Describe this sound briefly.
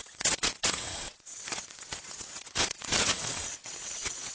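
Pneumatic air ratchet running in a series of short and longer bursts, hissing air as it stops and starts while driving bolts down.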